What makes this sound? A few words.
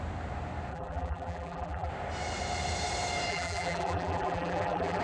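passenger train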